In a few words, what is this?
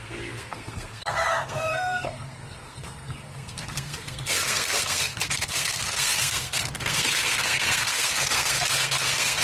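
aluminium foil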